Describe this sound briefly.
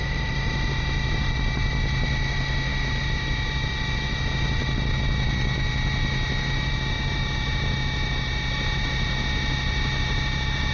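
Lama V4 coaxial RC helicopter's electric motors and rotors, heard from a camera riding on it.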